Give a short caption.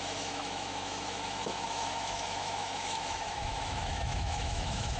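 2014 Jeep Grand Cherokee crawling off-road over wet rock.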